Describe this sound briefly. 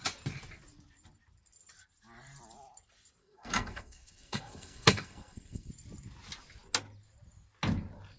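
Plastic pet carriers with wire doors being handled in a pickup's load bed: a series of sharp knocks, bangs and rattles.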